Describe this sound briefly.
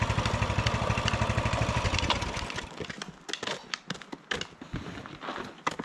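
Small engines of a mini bike and a go-kart running as they ride in over gravel.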